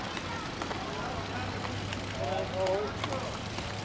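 Street ambience of people's voices calling out briefly, at the start and again near the end, over general outdoor noise. A steady low engine hum sets in about one and a half seconds in.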